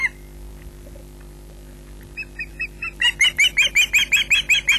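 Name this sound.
osprey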